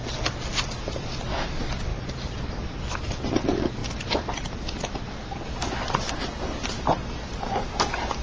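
Pages of a book being turned and riffled by hand: soft, irregular paper rustles and flicks over a steady low hum.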